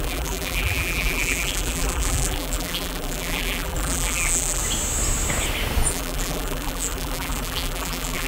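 Birds calling: two high, thin, buzzy notes about a second long, with scattered short chips, over a low rumble of wind on the microphone. There is a soft bump about two-thirds of the way through.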